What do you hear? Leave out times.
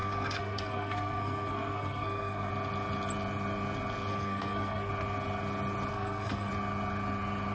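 Peugeot Outillage XXL drill press running with a steady hum of several fixed tones as its bit bores into a block of wood, not straining under the cut, with a few light ticks.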